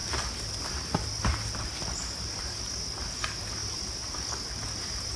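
Steady, faint high-pitched drone of an insect chorus in the forest. A few soft, sharp snaps stand out over it, two close together about half a second in and one more in the middle.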